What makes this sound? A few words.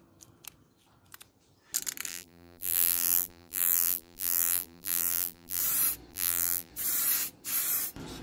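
spray paint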